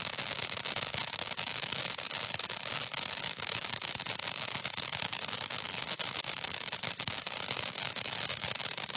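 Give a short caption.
Black Cat Big Cat ground fountain firework spraying sparks: a steady, loud hiss thick with rapid crackling.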